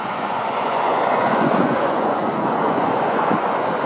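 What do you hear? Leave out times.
Cessna 208B Grand Caravan's PT6A turboprop engine and propeller, a steady rushing noise that grows louder as the plane rolls along the runway after landing. Wind buffets the microphone.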